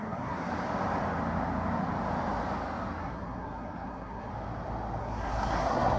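Two vehicles passing one after the other on a road outside, each a rising and falling swell of tyre and engine noise, the second about four and a half seconds in.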